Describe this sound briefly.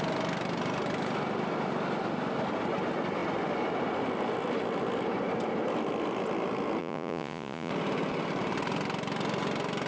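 Small go-kart engines running hard and continuously as the karts lap the track, the engine note rising gently at times.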